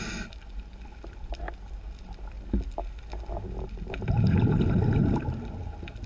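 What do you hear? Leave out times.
A scuba diver's regulator, heard underwater through the camera housing: a hiss on each inhalation and a burst of bubbling on each exhalation, in a slow breathing cycle, with scattered faint clicks between breaths.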